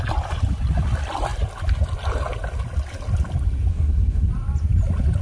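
Water splashing and trickling as a fishing hook is set back in the water, over a steady low rumble.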